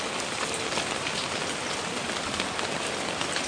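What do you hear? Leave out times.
Steady rain: an even hiss dense with small raindrop ticks.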